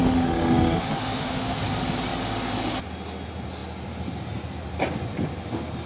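Mobile crane's diesel engine running steadily while hoisting a precast concrete arch segment. The sound drops suddenly in level a little over halfway, and a single sharp knock comes near the end.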